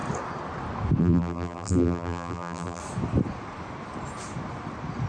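Outdoor urban background noise with irregular dull low rumbles of wind buffeting a phone microphone, loudest about a second and a half and one and a half seconds in.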